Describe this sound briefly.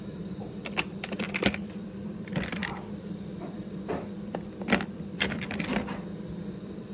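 Small spice jars with plastic lids clicking and clinking against one another as a hand rummages through them, in irregular sharp knocks, over a steady low hum.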